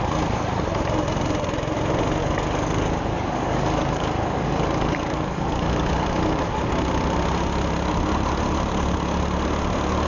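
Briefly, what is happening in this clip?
Onboard sound of a 200cc go-kart engine running steadily under throttle, its pitch slowly rising and falling with speed.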